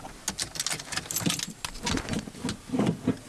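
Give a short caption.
Clicks, knocks and rustling of things being handled inside a pickup cab.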